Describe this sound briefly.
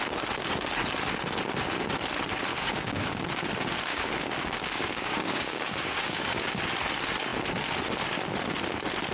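Many firecrackers and fireworks going off at once, the rapid pops so dense that they merge into a steady crackle.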